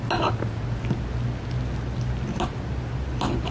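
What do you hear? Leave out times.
Kitchen knife cutting into a cooked kabocha squash stuffed with melted cheese and egg: four sharp clicks of the blade.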